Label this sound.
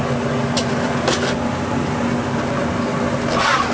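dishes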